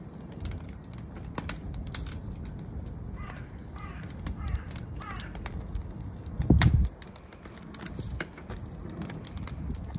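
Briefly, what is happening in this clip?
Birch-log fire burning in a metal fire pit, crackling with frequent irregular sharp pops and snaps over a low rumble of wind on the microphone.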